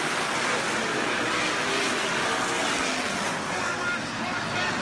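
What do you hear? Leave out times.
A pack of late model stock cars racing with their V8 engines at full throttle.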